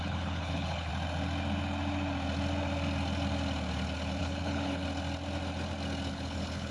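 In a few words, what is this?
tractor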